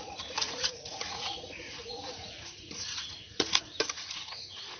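Steel spoon clinking and scraping against a stainless steel bowl at an irregular pace while eggs are beaten into chopped onion and chilli; the sharpest pair of clinks comes about three and a half seconds in. A bird coos faintly in the background.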